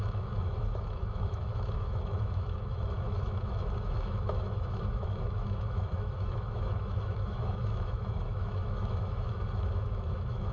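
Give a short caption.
Wind buffeting the microphone of a handlebar-mounted GoPro on a moving road bike.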